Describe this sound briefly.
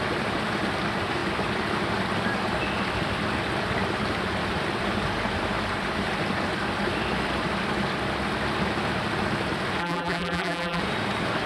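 Spring water spilling from a cave mouth down a small rocky cascade into a pool: a steady rush of falling water.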